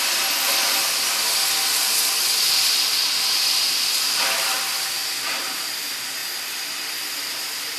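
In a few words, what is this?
steam locomotive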